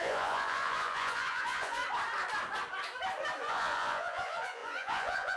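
A woman crying out loudly in distress: high-pitched wailing sobs that break out suddenly and go on without a pause.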